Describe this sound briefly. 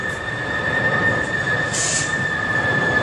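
Airbus A300-600ST Beluga's twin turbofan jet engines passing low overhead on landing approach.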